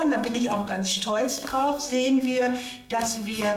Wahlkreisbüro Anja Butschkau, Dortmund - Dortmund ist bunt und...
we are joining the last minutes of an interview conversation which Andrea and Fatomata conducted for MyTide on a visit to the politician Anja Butschkau. Here Frau Butschkau, a member of the regional parliament of NRW, responds to Fatomata’s question about the participation of the Diaspora community, women in particular, in local politics...
the recording was produced during a three weeks media training for women in a series of events at African Tide during the annual celebration of International Women’s Day.